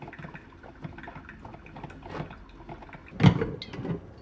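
Glass coffee carafe and mug being handled at a drip coffee maker on a stone countertop: one sharp knock about three and a half seconds in, then a lighter one half a second later, over faint handling sounds.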